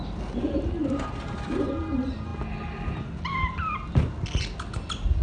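Budgerigars calling in an aviary: a few low cooing calls in the first half, then short, bright gliding chirps, and a few sharp clicks near the end.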